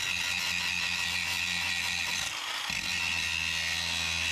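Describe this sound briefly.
An angle grinder's disc grinding sheet steel on a car's firewall: a continuous high grinding with a lower motor hum that comes and goes, and several brief dips as the disc eases off the metal.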